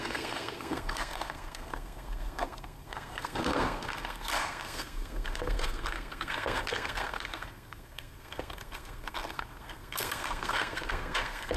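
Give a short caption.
Handling noise from wiring work inside a plastic food dehydrator base: irregular clicks, taps and rustling as wires and a braided thermocouple lead are moved against the plastic housing.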